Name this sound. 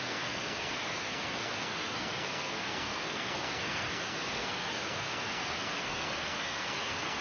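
wind noise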